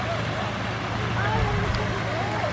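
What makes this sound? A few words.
dog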